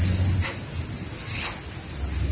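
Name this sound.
room tone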